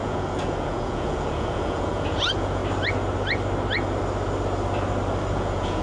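Steady low drone of the passenger boat's engine, with a few short, quick rising chirps around the middle.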